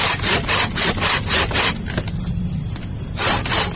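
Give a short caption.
Handsaw cutting by hand through very hard mangosteen wood.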